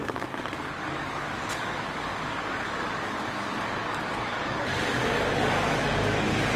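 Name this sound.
suitcase wheels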